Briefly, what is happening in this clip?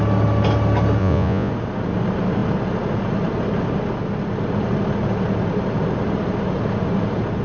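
John Deere utility tractor's diesel engine running steadily as it works a front loader grapple loaded with wooden fence posts.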